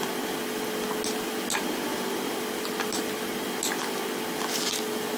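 A handful of quiet computer mouse and keyboard clicks, about five sharp separate clicks spread out over a faint steady hum.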